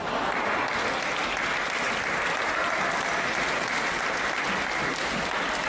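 Crowd in an arena applauding a won point in a table tennis match. The clapping swells within the first half-second and then holds steady and loud.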